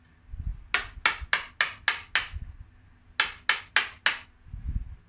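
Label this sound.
mallet and chisel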